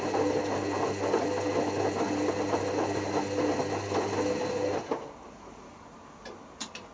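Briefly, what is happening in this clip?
Hoover WDYNS654D washer dryer's drum motor turning the wet laundry during the first rinse of a cotton cycle: a steady hum over the clatter of tumbling clothes.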